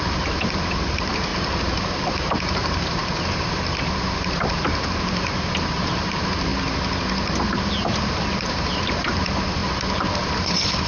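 Water lapping and trickling against a small sailboat's hull under way on calm water, with many small scattered clicks and splashes over a low steady hum.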